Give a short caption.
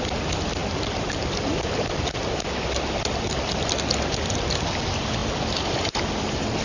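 Shallow river water running steadily over stones and sand, an even rushing noise with a few faint small clicks.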